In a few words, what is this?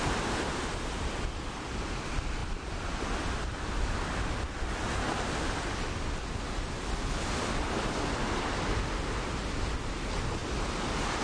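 ocean waves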